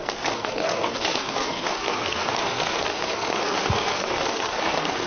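Congregation clapping, quiet and steady, many hands at once.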